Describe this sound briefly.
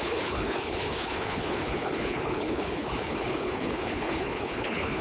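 R62A subway train pulling out and rolling away along elevated steel track, a steady rumble of wheels and running gear.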